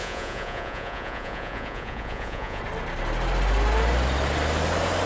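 Steady mechanical whirring, then an engine-like drone that rises slowly in pitch and grows louder from about two and a half seconds in, as a toy bulldozer is worked to push plastic barrels.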